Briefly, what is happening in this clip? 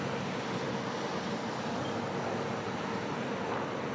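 Street traffic: cars idling and moving through a checkpoint lane.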